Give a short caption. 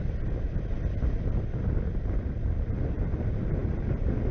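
Wind buffeting the camera microphone, with water rushing past, as a motorboat runs fast over open water: a steady, loud rumbling rush.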